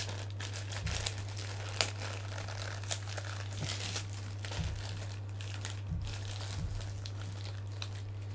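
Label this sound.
packing wrap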